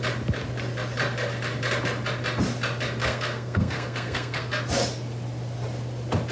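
Pet rabbits drinking their water: a quick, faint run of clicks, with a few soft thumps among them.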